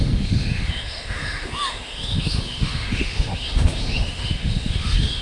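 Many small birds chirping and calling in quick, overlapping rising and falling notes, over a low irregular rumble that is loudest at the start.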